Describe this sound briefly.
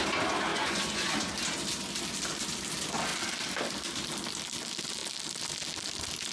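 Freshly baked puff pastry sizzling and crackling on a hot baking sheet just out of the oven, with a few sharp clicks.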